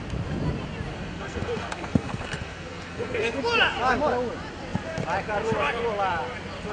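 Minifootball players shouting to each other on the pitch during play, loudest about halfway through, with a couple of sharp ball kicks earlier on over a steady low rumble of outdoor noise.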